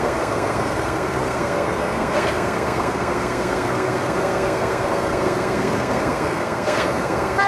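Heavy diesel engine running steadily, as from the truck-mounted concrete pump working its boom. A short horn toot sounds about seven and a half seconds in and a brief second one about a second later, and a loud hiss-like rush starts near the end.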